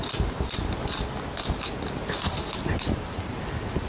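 A Caran d'Ache Luminance coloured pencil being twisted in a Jakar Trio hand-held pencil sharpener, the blade shaving the wood and core in a run of short, irregular scrapes.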